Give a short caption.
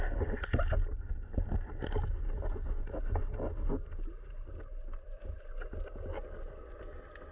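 Muffled underwater rumble of water moving around a camera housing, broken by repeated knocks and bumps as a speargun and a speared sea bass are handled underwater.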